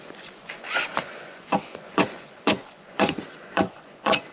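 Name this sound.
hatchet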